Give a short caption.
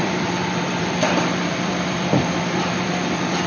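Steady mechanical drone of bakery machinery, a hum over an even hiss, with a few light knocks.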